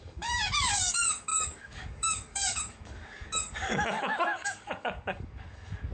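Squeaky rubber toy ball squeaking over and over in quick clusters as a bichon frise bites and pushes it, over low scuffling of paws and feet on a blanket.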